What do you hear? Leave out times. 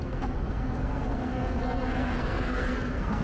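Steady low rumble of road traffic.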